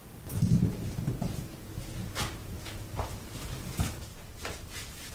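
A low thud about half a second in, then scattered footsteps and light knocks on a hard floor as a child runs about.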